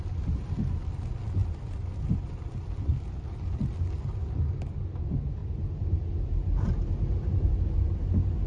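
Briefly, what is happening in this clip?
Heavy thunderstorm rain.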